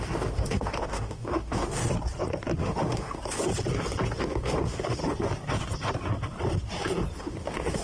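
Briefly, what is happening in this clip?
Hands pushing and working a new pleated cabin air filter into its plastic housing to straighten it where it sits crooked: irregular scraping, rustling and small plastic knocks.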